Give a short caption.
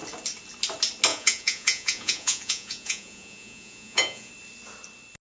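Eggs being beaten with a utensil in a glass bowl.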